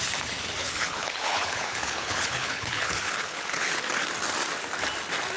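Ice hockey play: skate blades scraping the ice over a steady noisy wash, with scattered sharp clicks of sticks and puck and some voices calling.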